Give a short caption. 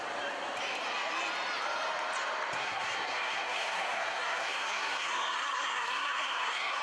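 Wheelchair basketball game: a crowd of spectators shouting and cheering without a break.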